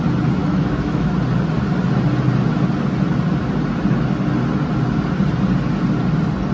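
Steady low background rumble with a faint hiss, even throughout, with no distinct handling clicks or knocks.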